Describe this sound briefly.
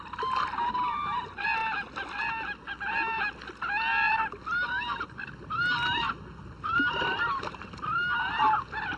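Whooping cranes calling.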